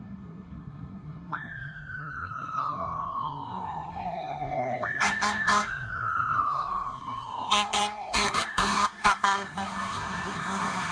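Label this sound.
fire engine siren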